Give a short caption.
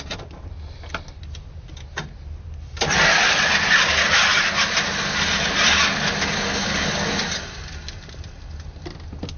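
Electric target carrier on an indoor range's overhead rail.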